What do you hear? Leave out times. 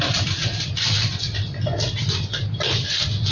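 Blade slitting the wrapping and tape along the edge of a parcel: an irregular run of short, scratchy scraping strokes.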